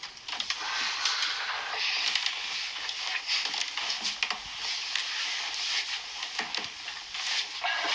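Duvet and bed linen rustling and crumpling as the bedding is moved about, with many small crackles.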